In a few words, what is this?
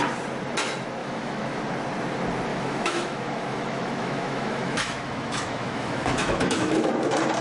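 taping knife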